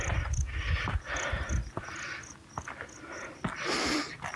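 A hiker breathing hard in repeated short breaths while climbing, with a few footfalls. Insects chirp behind in a steady rhythm of short high chirps.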